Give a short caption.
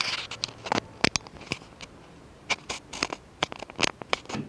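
Paper and pen handling.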